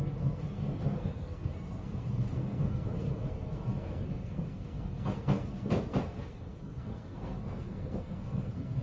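Inside a Kawasaki-CRRC Sifang C151A metro carriage running between stations: a steady, loud low rumble of the moving train. About five seconds in come three or four sharp clicks in quick succession.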